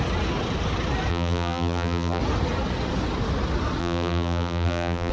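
Busy street ambience: a steady rumble of traffic and bus engines with the chatter of passing pedestrians. A woman's voice is loudest right at the start, as she walks past.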